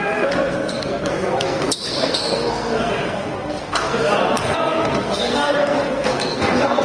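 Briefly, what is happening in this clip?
A basketball bouncing on a gym floor during play, with players' voices and shouts, all echoing in a large hall.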